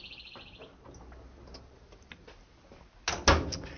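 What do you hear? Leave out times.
The plastic lid and top of a Fisher & Paykel top-loading washing machine being handled.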